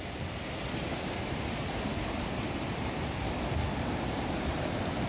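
Water of a small cascade rushing steadily, getting a little louder about half a second in.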